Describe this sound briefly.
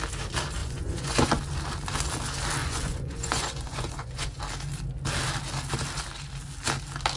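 Tangled bead necklaces and metal chains being picked apart by hand on a tabletop: irregular small clicks and rattles of beads and chain links.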